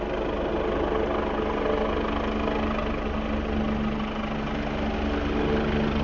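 Helicopter running: a steady engine drone over a fast, low pulsing from the rotor, slowly growing louder.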